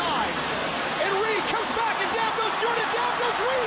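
A man's excited voice, in rising-and-falling bursts, over steady loud background noise.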